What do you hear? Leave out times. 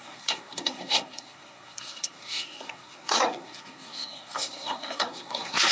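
Irregular metal clinks and knocks, with some scraping, as a Firestone air spring's steel mounting brackets are worked up against the pickup's frame rail for a dry fit.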